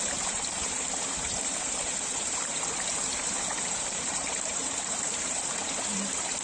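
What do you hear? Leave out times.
Steady patter and trickle of several thin streams of water falling into a fish tank.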